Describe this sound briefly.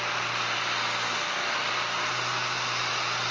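6-inch random orbital air sander with dust-extraction hose running steadily across a solid surface countertop, an even whirring hiss over a low hum.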